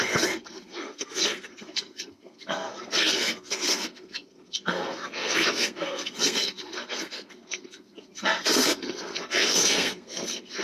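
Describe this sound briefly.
Close-up eating sounds of a man chewing boiled mutton: wet chewing, lip-smacking and sucking in irregular bursts with short pauses between.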